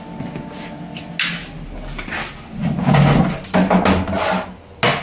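Clear plastic drying cabinet being opened and handled: a sharp click about one and a half seconds in, then a run of plastic knocks and clicks.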